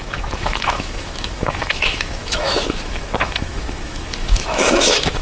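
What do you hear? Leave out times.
A person slurping glass noodles.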